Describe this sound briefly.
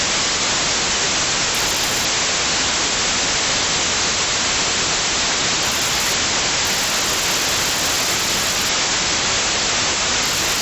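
Steady static hiss from the recording, an even noise with no change in level throughout; no engine or water sound stands out above it.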